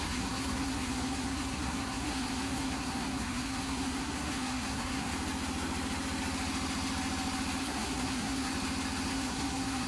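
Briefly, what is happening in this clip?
Sawmill band saw running steadily with a constant hum and hiss.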